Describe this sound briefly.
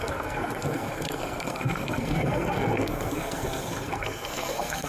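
Scuba regulator breathing heard underwater.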